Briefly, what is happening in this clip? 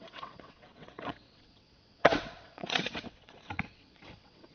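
Hatchet chopping and splitting a short upright log.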